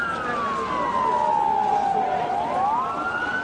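A siren wailing: its pitch falls slowly for about two and a half seconds, then climbs back up.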